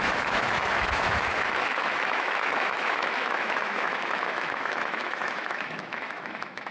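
Theatre audience applauding, a dense spread of clapping that thins out and fades away near the end.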